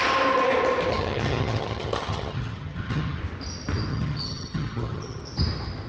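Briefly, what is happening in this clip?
A basketball bouncing repeatedly on a hardwood gym floor as it is dribbled.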